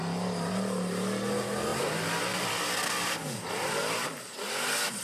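Off-road racing buggy's engine held at high revs for about two seconds, then revving up and down repeatedly as it powers through mud.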